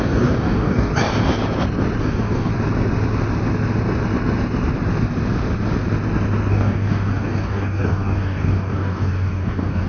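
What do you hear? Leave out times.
Yamaha FJR1300's inline-four engine running steadily at road speed under a haze of wind and road noise, heard from the rider's seat, gradually getting quieter.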